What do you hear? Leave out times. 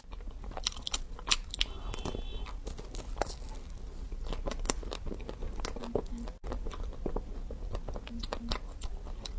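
Close-miked biting and chewing of chocolate-coated ice cream bars: the hard chocolate shell cracks and crunches in many sharp snaps.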